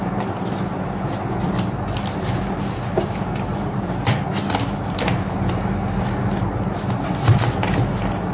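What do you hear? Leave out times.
Trading cards being handled and laid down on a cutting mat: soft sliding and light, irregular taps.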